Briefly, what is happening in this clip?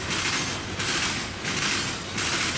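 Double-stack intermodal freight cars rolling past at speed.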